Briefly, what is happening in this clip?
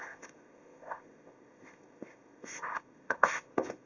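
A series of short scrapes on a cutting mat: a rotary cutter drawn along an acrylic ruler to trim fabric triangles, and the ruler with its handle slid and set down between cuts.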